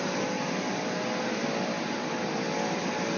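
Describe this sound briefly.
Twin-screw food extruder production line running: a steady, loud mechanical hiss and hum with several steady motor tones held through it.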